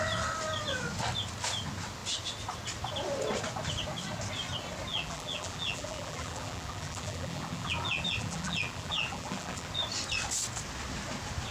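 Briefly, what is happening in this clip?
Chickens clucking now and then, over runs of quick short scratching strokes from a felt-tip marker colouring in on paper.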